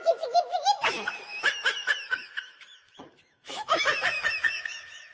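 A baby laughing in quick, high-pitched bursts of giggles and squealing belly laughs. The laughter comes in separate takes, with a short pause past the middle before a last burst fades out.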